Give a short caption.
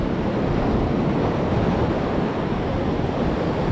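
Sea surf washing onto the beach, a steady wash of noise that swells and eases slightly, with wind rumbling on the microphone.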